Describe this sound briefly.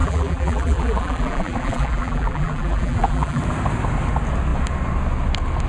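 Steady wind rumble on the microphone over a haze of outdoor traffic noise.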